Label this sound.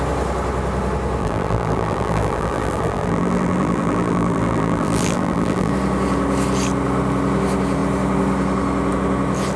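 boat engine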